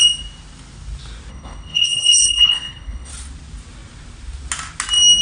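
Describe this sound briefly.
Front disc brake of an Italika motorcycle squealing as the wheel turns.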